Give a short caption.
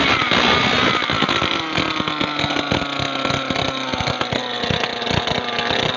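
Small two-stroke Robin petrol engine running at high revs, driving a 6 cm four-blade propeller on a stainless shaft in water, with the water churning and splashing. Its pitch wavers as the propeller bites the water and loads the engine slightly.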